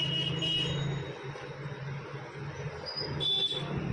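Road traffic: vehicle horns give a double toot near the start and a short toot near the end, over a steady low engine hum.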